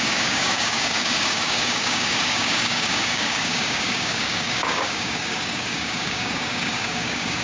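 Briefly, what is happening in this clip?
A cup of water poured into a hot non-stick frying pan of fried soya keema, sizzling steadily as it hits the hot pan and masala.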